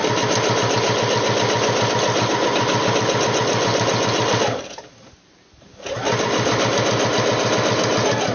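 Domestic sewing machine stitching at a steady, fast rhythm as ruler work is sewn along a hexagon template. It stops just before the five-second mark, then starts again for about three more seconds of stitching.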